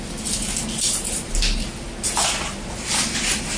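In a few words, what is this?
reeds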